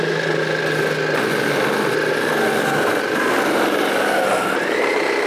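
Ninja Foodi Power Blender Ultimate System's motor running with the grater disc, grating a carrot fed down the chute: a steady, high motor whine that sags slightly and rises again about four and a half seconds in.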